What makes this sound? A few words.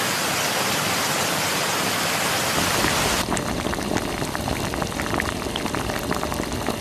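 boiling pot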